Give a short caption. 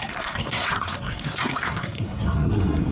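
Distant children's voices and brief calls across a lake, with scattered water splashes and lapping among the inflatables and a low rumble underneath.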